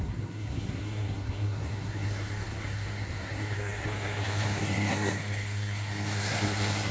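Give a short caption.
Small waves breaking and washing up a sandy beach.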